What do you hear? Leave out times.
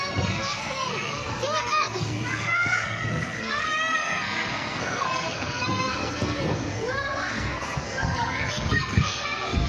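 Many children shouting, shrieking and chattering at play together, a continuous din of overlapping high-pitched voices in an indoor soft play area.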